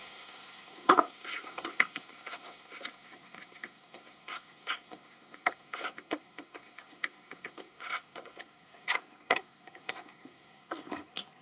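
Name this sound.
frying pan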